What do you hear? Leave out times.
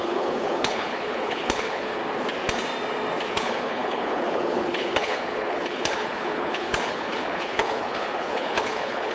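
Open die forging hammer striking repeatedly.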